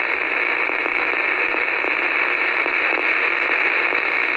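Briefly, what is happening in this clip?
Radio-style static: a steady, narrow-band hiss with frequent crackles.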